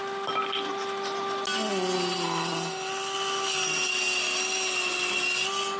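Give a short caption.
Table saw running with a steady whine and cutting a board.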